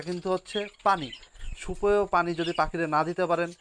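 A person talking over a colony of budgerigars chirping in the background.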